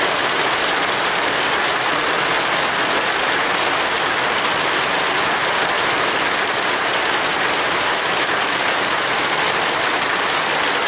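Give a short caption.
Heavy rain falling steadily: a dense, even hiss with no letup.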